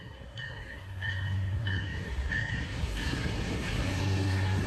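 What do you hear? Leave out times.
Tri-Rail commuter train approaching and passing.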